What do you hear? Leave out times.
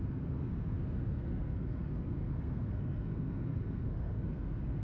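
Boeing 737-800 cabin on final approach: a steady low rumble of engines and airflow with faint steady whining tones.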